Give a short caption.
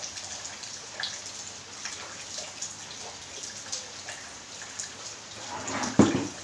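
Steady patter of light rain and dripping water, with many small drip ticks.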